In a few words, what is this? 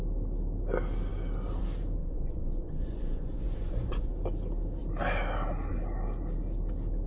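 breathing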